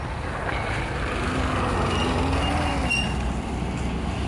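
A motor vehicle running on the road: a steady low rumble with a faint engine note that rises and falls slowly through the middle. A short click about three seconds in.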